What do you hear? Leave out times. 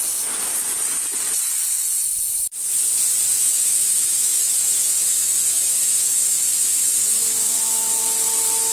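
Steady high-pitched hiss of running factory machinery on a tube-processing line.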